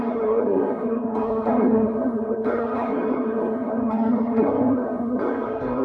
Archive recording of the two beautiful bells of the Amiens cathedral. Recorded into the tower, with an small Edirol R07. It's quite old. The bells are 4,5 and 3,6 tons.